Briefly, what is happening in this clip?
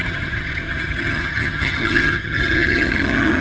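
KTM SX-F 350 motocross bike's single-cylinder four-stroke engine under race load, its note rising and falling over and over as the throttle is opened and shut. Sharp knocks break through now and then.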